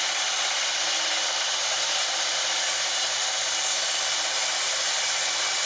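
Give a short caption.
Sawmill band saw ripping a long wooden plank lengthwise as it is fed past the blade: a loud, steady sawing noise.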